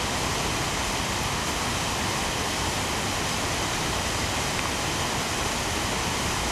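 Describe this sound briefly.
A flood-swollen river rushing through rapids: a loud, steady wash of churning muddy whitewater.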